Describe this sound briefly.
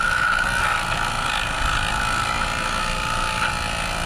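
Garden-railway model locomotive running along the track, its motor and gears whirring steadily, with a few sharp clicks along the way.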